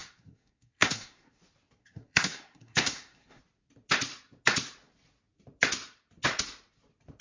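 Pneumatic nail gun firing about nine times, sharp shots often coming in pairs about half a second apart, as it drives nails through trim boards into the cabinet.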